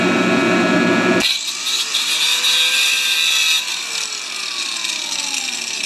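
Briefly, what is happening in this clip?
Hand-held angle grinder running.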